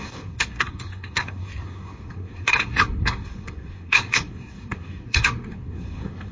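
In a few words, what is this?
hand tools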